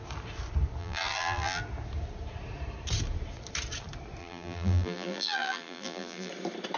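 Metal spoon clinking and scraping lightly against a metal pan and tray while spreading melted margarine over rolled dough, in a few short runs: about a second in, around 3 s, around 5.5 s and near the end.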